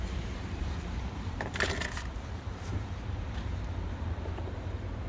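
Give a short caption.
Clunks and clicks as a Honda's driver's door is opened.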